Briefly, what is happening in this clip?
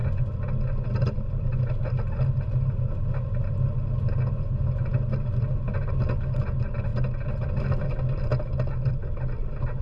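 ATV engine running steadily at an even speed while driving over a gravel and dirt road, with scattered faint ticks throughout.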